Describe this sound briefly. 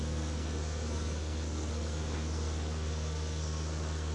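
Cessna 152's four-cylinder Lycoming engine and propeller at full takeoff power, heard from inside the cockpit as a steady drone through the takeoff roll and lift-off.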